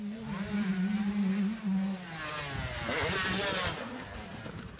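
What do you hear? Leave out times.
Husqvarna TC 125 two-stroke motocross bike ridden around a dirt track, its engine revving up and dropping back again and again as the rider works the throttle and gears.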